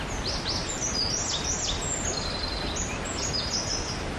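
Small birds chirping in quick, high notes, including a run of short downward-sweeping calls about a second in, over a steady hiss of outdoor background noise.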